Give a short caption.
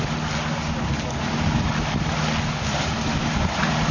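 Wind buffeting the microphone and water rushing past the hull of a small boat under way, over a steady low drone.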